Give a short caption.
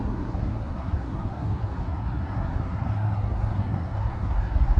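A steady low rumble of distant road traffic.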